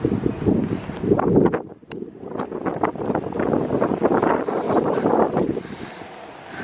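Wind buffeting the camera's microphone in uneven gusts. There is a brief lull about one and a half seconds in, and the gusts ease off near the end.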